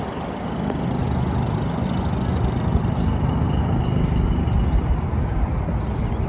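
Steady outdoor background noise with a low, uneven rumble and no distinct event.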